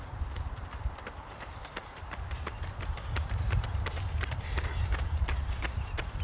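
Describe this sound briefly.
Running shoes striking an asphalt road: the quick, regular footfalls of two runners, over a steady low rumble.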